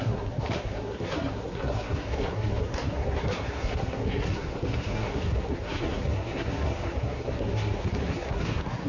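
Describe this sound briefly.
Sailboat's engine running steadily at low revs, with wind on the microphone and water washing along the hull.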